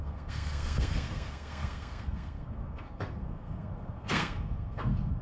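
Arms of a CareFree manual RV awning being slid up: a rushing, scraping slide in the first couple of seconds and a few light clicks, then a sharp loud clack about four seconds in as an arm locks into place so it catches.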